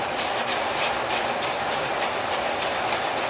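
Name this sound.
paper towel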